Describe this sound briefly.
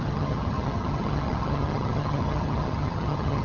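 Flight-deck noise of an Airbus A340-600 under departure power: a steady rush of air with a deep, even drone underneath, unchanging throughout.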